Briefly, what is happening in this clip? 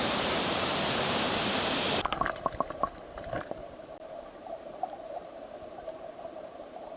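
Flowing mountain stream and small waterfall running over rocks.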